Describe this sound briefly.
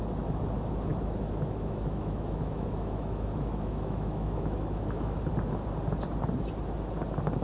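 Hoofbeats of a show jumper cantering on a sand arena, over a steady low background rumble.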